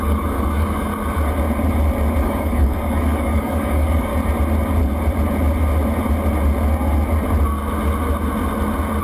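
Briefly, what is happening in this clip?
Loud wind roar and buffeting over a handlebar-mounted camera's microphone on a road bike descending paved road at speed.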